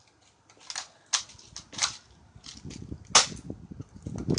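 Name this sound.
BB gun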